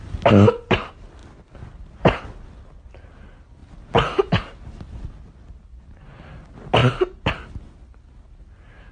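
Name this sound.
cough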